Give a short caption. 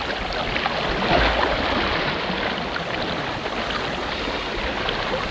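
Steady rushing noise like surf or running water, starting out of silence and growing gradually louder over the first two-thirds.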